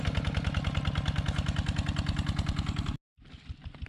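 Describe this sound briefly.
A walking tractor's single-cylinder engine chugging with a rapid, even beat.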